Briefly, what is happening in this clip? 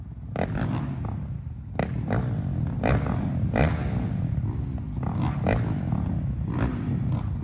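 Dirt bikes racing on an arenacross track.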